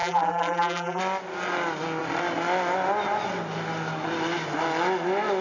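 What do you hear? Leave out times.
Simca 1000 Rallye's rear-mounted four-cylinder engine driven hard, its revs rising and falling again and again as the driver accelerates, lifts and shifts through the tight turns of a slalom course.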